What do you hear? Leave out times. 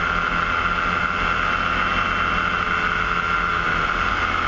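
Paramotor's Yamaha JR120 engine and propeller running at a steady throttle in flight, a loud, even drone.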